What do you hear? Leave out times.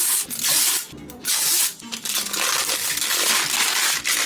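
Packaging being torn and crinkled by hand while a glass baby bottle is unwrapped: several loud rustling bursts with short pauses between them.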